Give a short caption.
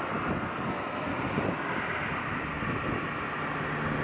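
Boeing 737-300 freighter's CFM56-3 turbofan engines running at taxi power.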